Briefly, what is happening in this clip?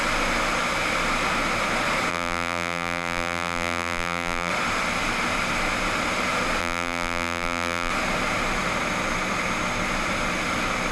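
Cessna 206 single-engine piston aircraft in flight: the engine and propeller drone steadily under a rush of air, heard from a camera mounted under the wing.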